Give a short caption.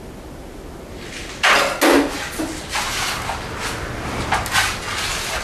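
A heavy cassette deck being moved and set down on a tabletop.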